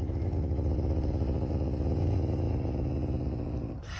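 Caracal growling low and steadily, a continuous rumble.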